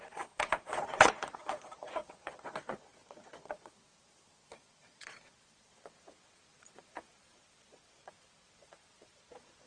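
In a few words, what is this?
fairing panel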